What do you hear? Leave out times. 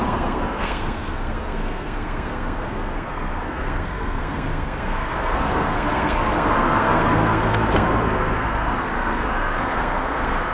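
Road traffic heard from a moving bicycle.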